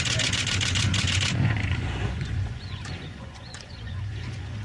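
A rapid burst of camera shutter clicks, about ten a second, lasting a second and a half, over a low steady hum; after the burst only the hum and a few faint chirps remain.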